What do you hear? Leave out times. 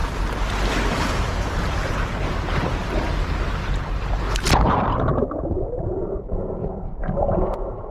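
Water sound recorded in the sea.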